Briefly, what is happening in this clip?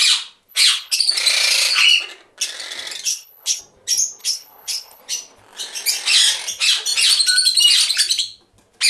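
Parrot squawking: harsh calls in quick runs, broken by short pauses.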